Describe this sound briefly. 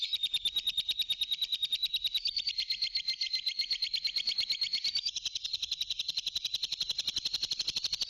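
Lovebird giving a few short, sharp calls.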